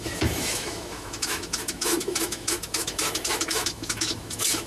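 Toilet-cleaning gel being squeezed from a plastic bottle around a toilet bowl: a string of short squirts and handling clicks, the loudest about four and a half seconds in.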